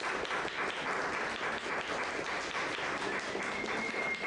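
Applause: a group of people clapping their hands steadily and densely.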